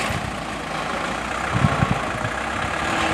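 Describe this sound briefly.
A heavily loaded small dump truck's diesel engine running as the truck pulls slowly away across a dirt yard.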